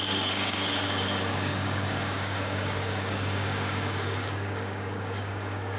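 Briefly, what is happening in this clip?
Log lathe's electric motors and milling cutter running steadily as the cutter head mills a round notch into a log, with a steady low hum under a high hiss of cutting.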